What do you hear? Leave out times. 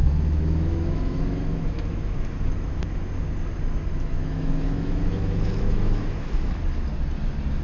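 Toyota AE86 Trueno's 1.6-litre 4A-GE twin-cam four-cylinder running under way, heard from inside the cabin, its pitch rising and falling as it pulls along, over steady road and tyre rumble.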